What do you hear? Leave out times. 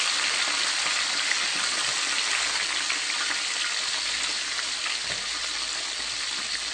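Catfish pieces deep-frying in hot oil in a wok, a loud, steady sizzle.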